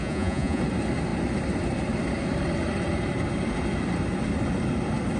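Kubota DC-105X combine harvester running steadily while cutting rice, its diesel engine and machinery giving an even, unbroken drone.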